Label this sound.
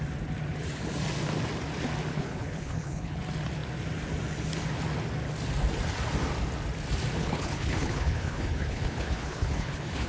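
waves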